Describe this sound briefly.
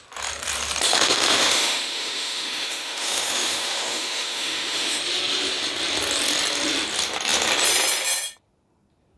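A long chain of toy dominoes toppling one after another.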